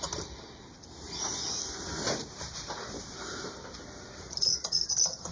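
Wiring and a relay on an electro-mechanical pinball machine's relay board being handled by hand: irregular rustling with a few light clicks, busiest and loudest in the last second or so.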